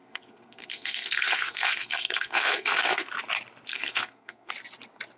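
Foil trading-card pack wrappers being torn open and crinkled by hand: a run of crackling rustles starting about half a second in and lasting about three seconds, with scattered light clicks around it.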